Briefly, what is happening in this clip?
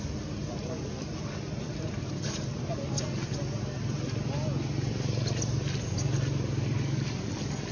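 A steady low hum, like a motor running.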